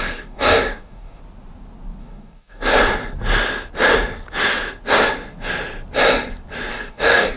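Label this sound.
breathing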